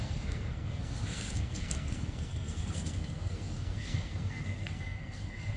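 Outdoor ambience with a steady low rumble like wind on the microphone or distant traffic. About three and a half seconds in comes a run of five short, even high chirps, roughly two a second.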